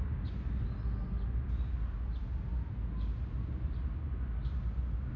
Cetatuia Park, Klausenburg, Rumänien - Cluj, Cetatuia, Fortress Hill, day sound installation
At the monument of Cetatuia. A recording of the multi channel day composition of the temporary sound and light installation project Fortress Hill interfering with the city sound and light wind attacks. headphone listening recommeded.
Soundmap Fortress Hill//: Cetatuia - topographic field recordings, sound art installations and social ambiences
Cluj-Napoca, Romania